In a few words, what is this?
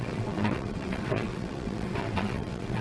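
tumble dryer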